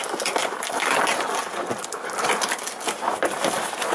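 Rustling and crinkling as a folded fabric exterior insulating windscreen cover is handled, with many irregular small clicks and scrapes.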